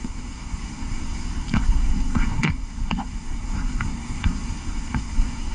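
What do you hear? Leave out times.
Handling noise from a camera held close to the body: a low, uneven rumble with scattered sharp clicks and taps.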